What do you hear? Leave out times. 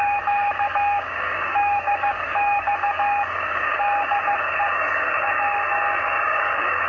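Morse code (CW) received on the 27 MHz citizens band through an Icom IC-706MKIIG transceiver's speaker: a single steady beep keyed on and off in dots and dashes, over constant band hiss. It is a CQ DX call from a French CB station.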